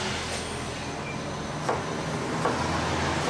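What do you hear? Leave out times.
Large kitchen knife chopping green tomatoes on a plastic cutting board.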